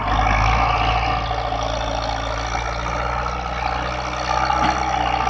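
A tractor's diesel engine running steadily and working hard as it hauls a loaded earth trolley. The low engine note starts abruptly and holds steady throughout.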